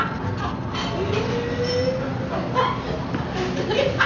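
Human voices making dog-like vocal noises: yelps and whimpers, with one long drawn-out whine that rises slightly about a second in.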